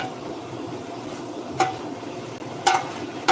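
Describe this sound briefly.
A metal utensil stirring food in a stainless steel pot, clinking sharply against the pot at irregular moments.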